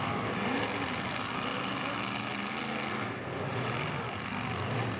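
Engines of several demolition derby cars running together in a steady, loud mix.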